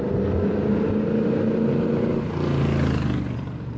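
Loud Ford 351 Windsor V8 in a 1946 Chevy pickup custom, revving as the truck accelerates away, the sound fading near the end.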